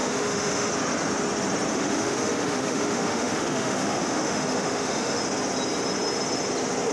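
Steady outdoor background noise with a constant high hiss and a faint low hum while a station elevator's stainless doors slide shut; a single sharp click just before the end.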